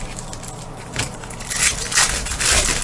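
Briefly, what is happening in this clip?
Trading-card pack wrappers and cards being handled, with irregular crinkling and tearing rustles.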